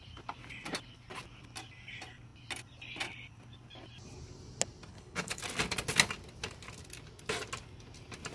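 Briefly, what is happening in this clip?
A motorcycle roller chain, its O-rings removed, being lifted out of a pan of oil. Its links click and rattle against each other and the pan in several spells of quick clicking.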